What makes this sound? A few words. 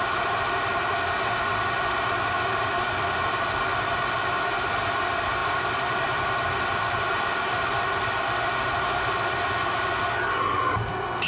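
induction heater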